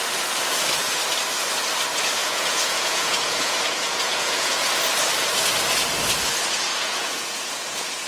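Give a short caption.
Asphalt mixing plant running: a steady, hiss-like roar.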